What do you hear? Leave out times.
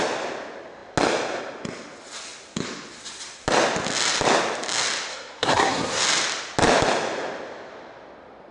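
Black Cat Bull Run, a 20-shot 200-gram firework cake, firing.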